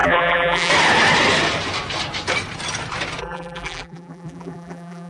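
A car's tyres screeching under hard braking, loud for about four seconds and cutting off abruptly, then a quieter low steady hum of the car's engine running.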